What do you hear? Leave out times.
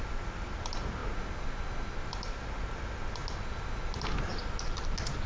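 Computer mouse buttons clicking quietly: scattered single clicks and quick pairs over faint room tone with a thin steady hum.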